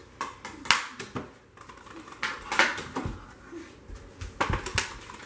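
Indoor stick-hockey play: hockey sticks and a ball or puck clacking against a hard floor as shots are taken. The sharp knocks come irregularly, in several small clusters, with a small-room echo.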